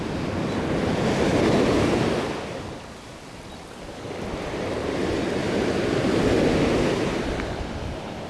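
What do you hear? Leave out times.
Surf breaking and washing up a sandy beach.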